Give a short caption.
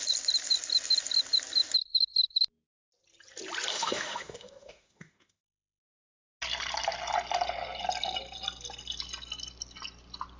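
Birds chirping over a steady hiss, in several abruptly cut stretches.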